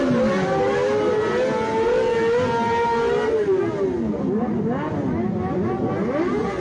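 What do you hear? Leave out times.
A pack of sport motorcycles riding past together, many engines revving at once so that their pitches overlap and rise and fall over one another.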